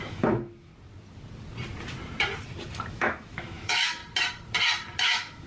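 Wooden chopsticks scraping across a large nonstick pan, gathering leftover noodles in repeated short strokes, about two a second, louder in the second half. A single sharp knock comes about half a second in.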